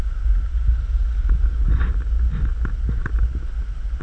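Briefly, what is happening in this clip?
Wind buffeting the microphone of an action camera carried down a ski run at speed, a steady low rumble with many irregular thumps and knocks from the ride over the snow.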